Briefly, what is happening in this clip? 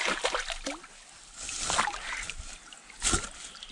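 Shallow lake water sloshing and splashing in irregular bursts.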